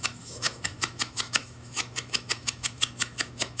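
A sponge dauber dabbed quickly and lightly on the edge of a small cardstock circle, inking it: a run of soft, quick taps, about six or seven a second.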